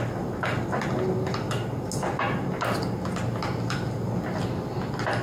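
A spoon stirring thick slime in a glass dish, knocking and scraping against the glass in irregular clicks and taps.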